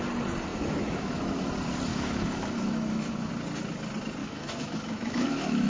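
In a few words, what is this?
motorcycle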